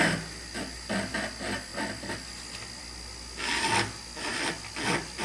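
Foredom flexible-shaft rotary tool turning slowly, its small cutter bit rasping into briar wood in short strokes about three a second, with a brief lull a little past the middle. It is carving a sandblast-style texture into grafted briar.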